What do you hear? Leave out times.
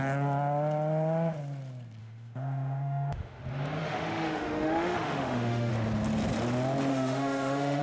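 Rally cars on a gravel stage, one after another, among them Volvo 240s: engines revving hard, pitch rising and falling through gear changes and lifts, with tyres scrabbling on loose gravel.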